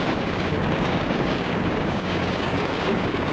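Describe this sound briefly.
Wind buffeting the microphone on a moving boat, over the steady low drone of the boat's engine and the wash of water.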